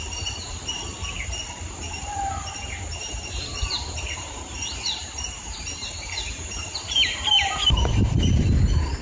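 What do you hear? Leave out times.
Outdoor ambience of scattered short bird chirps and calls over a steady high-pitched drone.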